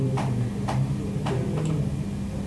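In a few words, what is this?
computer mouse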